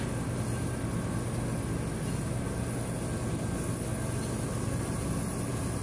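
Cam grinding machine running steadily, grinding a lobe on a 5.9 Cummins performance camshaft under a stream of coolant oil: a constant low hum with a steady high hiss over it.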